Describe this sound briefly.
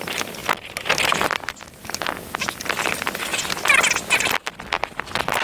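Irregular clicking, tapping and rattling of hand tools and small metal parts worked at an engine's open distributor, broken by a few sudden cuts.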